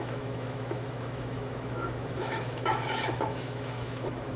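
Metal spoon stirring and scraping chopped herbs, onion and garlic frying in a large stainless steel stockpot, with a light sizzle; the scraping keeps the herbs browning evenly. A few louder scrapes come a little under three seconds in and again around three and a half seconds.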